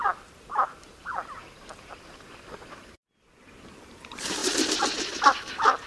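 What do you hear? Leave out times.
Mallard quacking.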